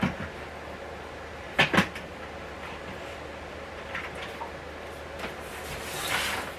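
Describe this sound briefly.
A broom sweeping a hard floor.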